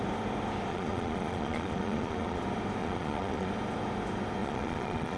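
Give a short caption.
Class 91 electric locomotive standing at the platform with its equipment running: a steady electrical hum with steady low tones.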